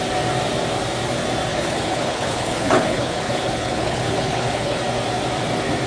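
A steady mechanical hum with a hiss, like a fan or blower running, with one short sharp knock about two and a half seconds in.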